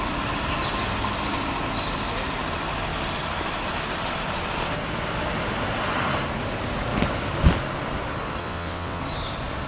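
Steady low rumble of motor-vehicle noise, with a couple of low thumps about three quarters of the way through.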